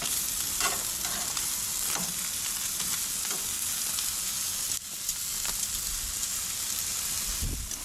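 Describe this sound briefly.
Duck heads sizzling steadily on a gas barbecue grill. Metal tongs click against the grate now and then as pieces are turned and lifted.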